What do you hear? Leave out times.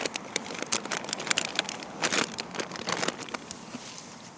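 A quick, irregular run of clicks and rattles from handling and trying cigar lighters that are giving trouble and won't stay lit.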